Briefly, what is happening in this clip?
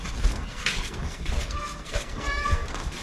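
Footsteps along a narrow paved alleyway.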